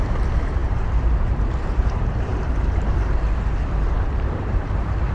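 Wind buffeting the microphone as a steady low rumble, with a fainter hiss of outdoor noise above it.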